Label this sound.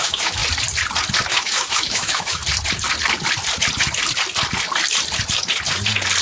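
sheep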